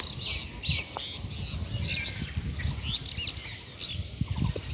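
Several small birds chirping in quick, short calls, scattered throughout, over a low rumble.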